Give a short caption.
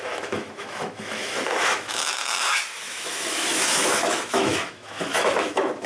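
Packaging being handled during an unboxing: a cardboard box being tipped and opened, a styrofoam insert rubbing and being pulled apart, and plastic-bagged parts being set down, in an irregular run of rustles, scrapes and small knocks.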